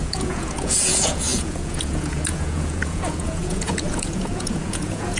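Close-up chewing and biting, with scattered small clicks and smacks and a short, louder noise a little over half a second in.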